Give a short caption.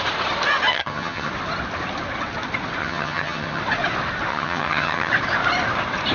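A large flock of chickens clucking all at once: a dense, unbroken chatter of many overlapping calls.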